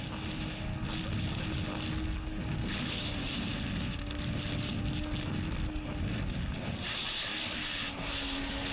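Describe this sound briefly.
Jet ski engine running at speed, its steady drone stepping up and down in pitch a few times, over the rush of water spray and wind on the microphone.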